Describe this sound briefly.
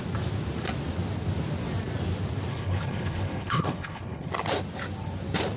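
Insects in the grass chirring in a steady high-pitched drone.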